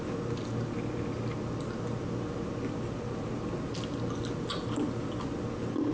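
Close-miked chewing of a peeled cooked shrimp, soft and wet, with a few sharp clicks in the second half, the loudest about five and a half seconds in, over a steady low hum.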